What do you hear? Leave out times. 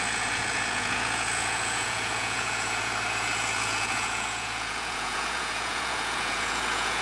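Self-propelled crop sprayer's diesel engine running steadily at a distance as it drives across the field spraying.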